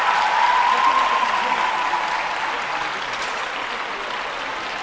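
Audience clapping, slowly dying away, with a faint steady tone underneath that fades out about halfway through.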